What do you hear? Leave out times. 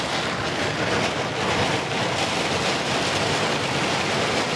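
Torrential rain pouring onto a car's roof and windows, heard from inside the car as a loud, steady rush of noise.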